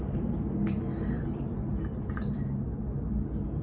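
Dark rum poured from a small glass bottle into a small drinking glass, with a few light clicks scattered through the pour.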